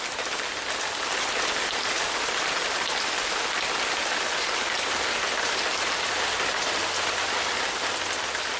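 Steady rain-like hiss with faint scattered ticks, fading in at the start and fading out near the end.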